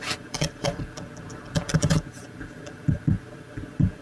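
Light, scattered clicks of computer keys and mouse buttons as values are copied and pasted: about a dozen short taps spread out, with a quick run of several about one and a half seconds in.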